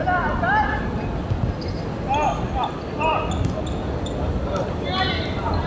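Footballers shouting short calls across a hard outdoor court, the loudest about a second in, with a few sharp knocks of the ball being kicked and bouncing on the surface.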